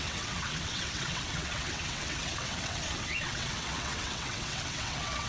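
Steady trickle of running water, with a few brief bird chirps; one short rising chirp about three seconds in stands out.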